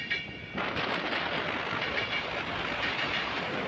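Train running along the track at speed, heard from the front of the locomotive: a steady loud rush and rumble of wheels on rails with scattered clicks, swelling back up after a short dip in the first second.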